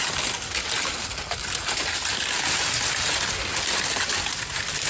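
Irregular rustling, crackling and snapping as bananas are handled and cut from a bunch among dry banana leaves.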